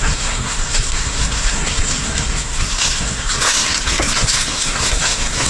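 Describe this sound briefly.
Bicycle tyres rolling along a dirt farm trail: a steady crunching haze with scattered small ticks and crackles, under a steady high-pitched tone.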